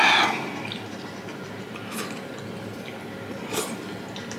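Eating sounds: a short, loud mouth noise lasting under a second at the start, then faint clicks of tableware and quiet chewing.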